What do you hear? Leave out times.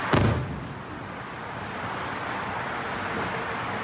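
Aerial fireworks shells bursting in a display.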